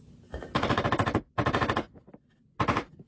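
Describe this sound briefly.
A claw hammer striking a scrap block of wood to drive a tight, stuck plastic desk grommet down into its hole, in several quick runs of rapid blows.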